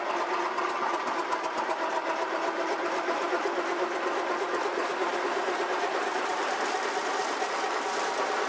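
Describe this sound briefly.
Early J. I. Case gasoline tractor engine running.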